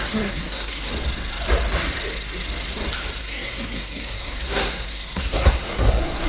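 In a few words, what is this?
body falls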